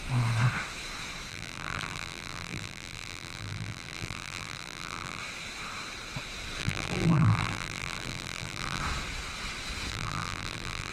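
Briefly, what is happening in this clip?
Rushing whitewater of a river standing wave streaming past a camera held low at the water's surface.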